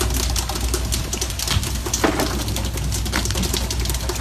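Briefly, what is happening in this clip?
Freshly caught skipjack tuna flapping and thudding on a wooden boat deck in a rapid patter of knocks, over a steady low rumble.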